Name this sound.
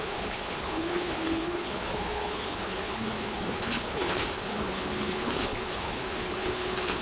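shower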